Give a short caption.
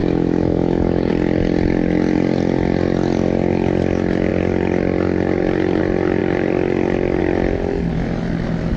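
A motor vehicle's engine running close by with a steady drone.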